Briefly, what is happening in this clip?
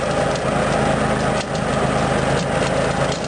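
Walker riding mower's engine running steadily while mowing grass.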